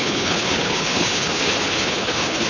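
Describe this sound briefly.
Freight train's covered hopper cars rolling past: a steady, loud noise of steel wheels on rail with a running clatter.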